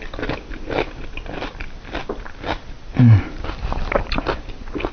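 Close-miked crunching and chewing of a sauce-coated mini cucumber, a run of crisp, wet bites and chews, with a brief low hum from the eater about two and a half seconds in.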